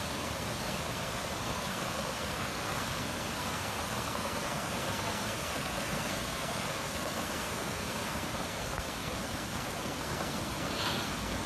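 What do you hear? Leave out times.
Floodwater rushing steadily across a flooded road and yard.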